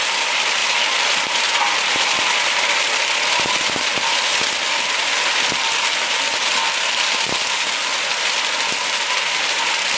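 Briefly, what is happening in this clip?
Small sugarcane cutting machine running steadily as it cuts its way through standing cane: a continuous, even mechanical noise with a faint steady engine tone.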